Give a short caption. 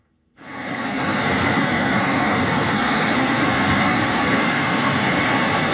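Pink noise test signal played loudly through a 6x9 car-audio speaker.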